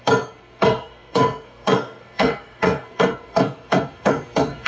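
Hammer striking the copper head of a hand soldering copper held on a steel stake, about a dozen sharp metallic blows, each with a short ring. The blows come about two a second at first and quicken to about three a second near the end, forging the tip to shape.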